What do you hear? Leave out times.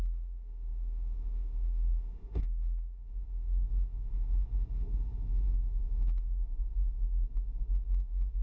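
Heavy low rumble of a vehicle driving, picked up by a camera mounted on its hood.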